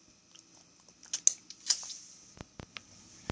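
A baby's wet mouth smacks and lip clicks while eating from a spoon, a quick cluster near the middle, followed by a few short, sharp knocks.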